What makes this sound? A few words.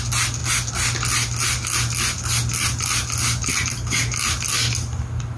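spray bottle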